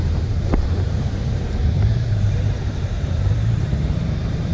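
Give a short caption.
Honda Gold Wing 1800's flat-six engine running at low road speed, its pitch rising and falling with the throttle, with wind buffeting the microphone.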